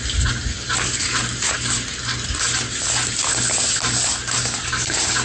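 A quiet pause: a faint steady low hum with scattered soft clicks and one low thump about three quarters of half a second in.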